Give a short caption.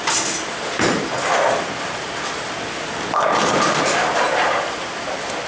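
Bowling ball delivered onto the lane with a sharp knock, rolling.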